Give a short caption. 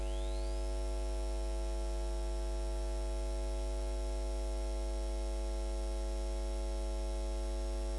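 Steady electrical mains hum with a stack of steady overtones.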